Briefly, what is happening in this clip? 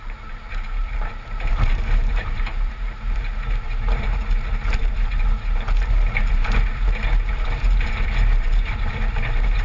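1986 Toyota pickup with a 22R four-cylinder engine driving over a rocky dirt trail, heard from beside the front wheel: a steady low rumble of engine and tyres on gravel.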